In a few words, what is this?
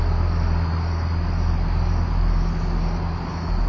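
cricket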